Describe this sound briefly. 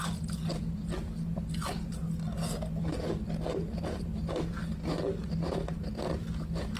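Ice cubes being bitten and chewed.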